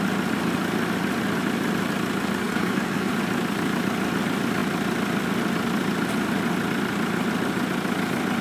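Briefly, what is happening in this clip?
Kubota L5018 tractor's diesel engine idling steadily.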